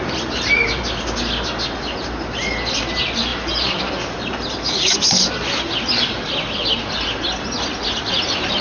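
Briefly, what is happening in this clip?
Small birds chirping and twittering, a rapid run of short high chirps that goes on through most of the stretch.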